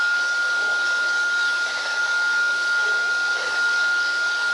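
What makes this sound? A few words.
outdoor ambience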